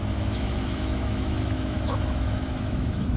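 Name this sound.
boat engine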